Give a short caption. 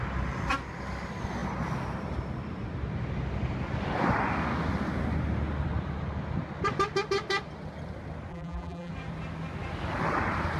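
Lorries passing one after another with engines running, each swelling and fading as it goes by. Truck horns sound.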